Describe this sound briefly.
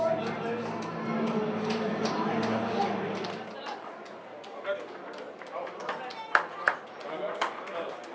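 Indistinct voices and chatter echoing in a stadium tunnel.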